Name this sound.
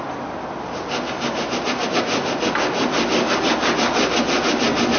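baren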